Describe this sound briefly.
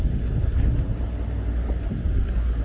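Wind buffeting the microphone aboard a boat at sea.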